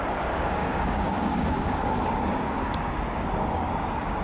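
Airbus A321's twin jet engines at approach power, a steady rumble and hiss as the airliner flares just above the runway.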